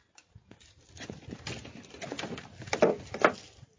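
Handling noise from fishing gear on a boat deck: a few faint clicks, then rustling and knocking as the handline and rig are worked, with two louder knocks about two and a half seconds in.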